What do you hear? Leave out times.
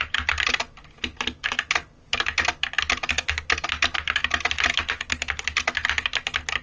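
Fast typing on an SK61 60% keyboard with Gateron optical red switches, set on a desk mat: a continuous run of key clicks with a few brief pauses.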